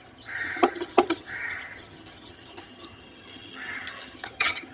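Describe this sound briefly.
Stiff brush scrubbing a mixer grinder's plastic body with scouring powder.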